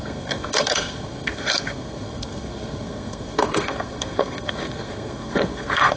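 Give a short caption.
A few faint, scattered metal clicks and clinks from hand tools: a socket on an extension and a long bolt just turned out of the top-box mounting plate being handled.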